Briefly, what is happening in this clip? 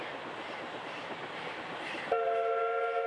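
Narrow-gauge steam locomotive approaching unseen, its exhaust a steady rushing sound.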